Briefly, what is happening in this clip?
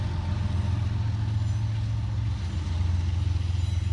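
A BNSF diesel freight locomotive going by with a strong, steady low engine drone. Enclosed autorack freight cars follow, rolling past on the rails.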